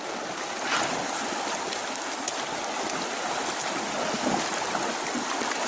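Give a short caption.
Shallow river running fast over a stony bed: a steady rushing of water.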